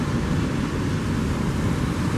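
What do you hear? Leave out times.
Jet engines of a departing Boeing 777F, its GE90s giving a loud, steady rumble as it climbs away.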